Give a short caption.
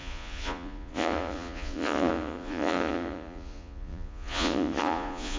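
Extended-technique sounds on a violin laid flat, with the player bent over it, mouth at the strings.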